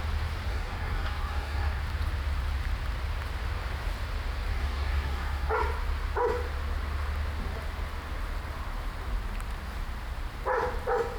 berlin, schwarzer kanal, people - berlin, schwarzer kanal, rain, people
rain, dogs people, binaural recording